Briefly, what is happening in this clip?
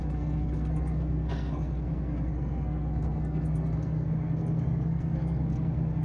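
Scania L94UB city bus engine and ZF automatic gearbox heard from inside the rear of the bus while driving.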